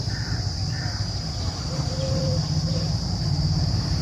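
Outdoor ambience: birds calling a few short times over a steady high-pitched insect drone and a low rumble.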